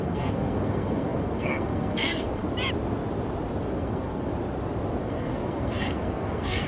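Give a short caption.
Pied currawong calling: a few scattered short harsh calls.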